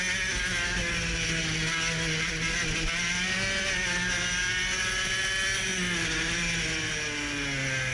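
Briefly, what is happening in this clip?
Kart's two-stroke engine running hard, its pitch falling and rising as it slows and picks up through corners.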